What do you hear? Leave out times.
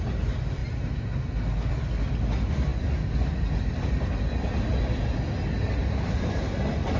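Freight cars rolling past close by on the rails: a steady, loud low rumble of steel wheels and trucks on the track.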